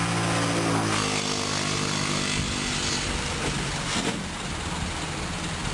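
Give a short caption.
Diesel engine of a Mitsubishi Fuso Canter light dump truck running, its revs rising and falling a few times while the tipper body comes down after dumping stone and the truck creeps forward.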